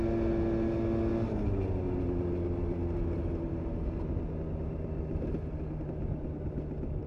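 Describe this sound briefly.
Aprilia SR 125 two-stroke scooter engine with a 172 cc Malossi kit, heard while riding.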